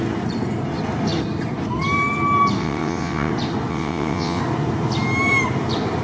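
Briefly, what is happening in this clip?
Infant long-tailed macaque crying.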